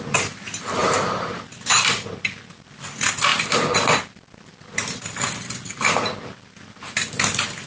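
Knife blade cutting and shaving a hard bar of Lux soap in short strokes about a second apart, each a crisp scrape with flakes crackling and snapping off.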